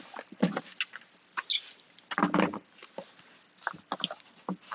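Paper fibre rush cord rustling and scraping against the woven seat as it is handled and pulled through by hand: an irregular string of short scratchy rustles and clicks, the loudest about half a second in and again about two seconds in.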